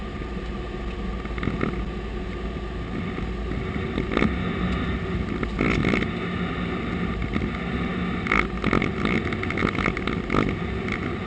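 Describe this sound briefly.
Airbus A330-200 cockpit noise during a slow taxi: a steady hum with a few level tones, broken by scattered light rattles and clicks.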